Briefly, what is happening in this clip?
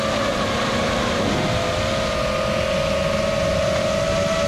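Five-inch FPV racing quadcopter's brushless motors and Demon 5045 propellers whining in flight, the pitch wandering up and down with the throttle over a low rushing noise.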